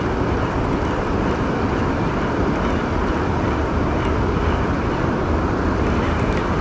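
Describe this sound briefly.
Steady rushing of water pouring over a river spillway.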